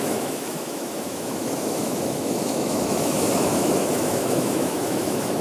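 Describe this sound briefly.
Ocean surf washing in and out: a steady wash of noise that swells and ebbs slowly, two long swells with a lull between them.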